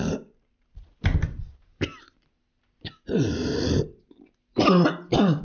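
A man coughing and retching hard in about five rough bursts with short gaps between, the longest lasting about a second.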